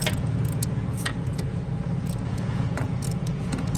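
Hand ratchet clicking in short, irregular runs as it backs out the 10 mm 12-point bolts of a Cummins ISX fuel pump head, over a steady low hum.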